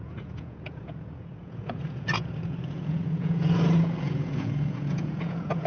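A few sharp metallic clinks of spanners and a bar against a Fiat 640 tractor's flywheel and clutch. Behind them a steady low engine hum from a motor vehicle swells to its loudest about three and a half seconds in.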